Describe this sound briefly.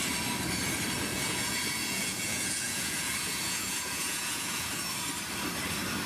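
Freight cars of a mixed freight train rolling past at steady speed: a continuous rumble of steel wheels on rail with a thin high squeal from the wheels.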